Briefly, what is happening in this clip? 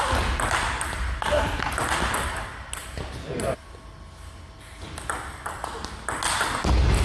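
Table tennis rally: the celluloid-type ball clicking off paddles and the table in quick, uneven strokes, with voices in the hall.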